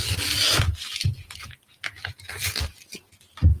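A cardboard mailer torn open along its tear strip, the cardboard shredding for about a second, followed by lighter rustling of the cardboard and a single thump near the end.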